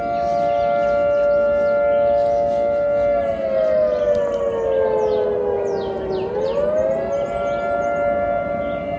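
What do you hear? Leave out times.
Federal Signal 2T22 dual-tone outdoor warning siren sounding its two-note chord during a routine monthly test. The chord holds steady.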